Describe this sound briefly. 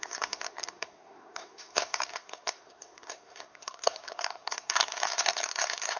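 A small plastic bag of iridescent tube beads being crinkled and snipped open with scissors.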